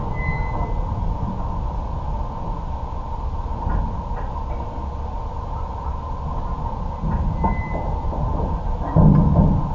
Užpaliai, Lithuania, old farm building
Geophone placed on metallic constructions of old farm building